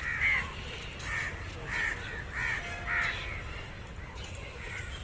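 Crows cawing repeatedly, a run of short harsh caws a second or so apart, over a steady low rumble.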